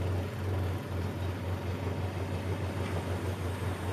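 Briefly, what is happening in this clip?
Small engine of a riding lawn tractor running steadily as it drives along, a throbbing low hum.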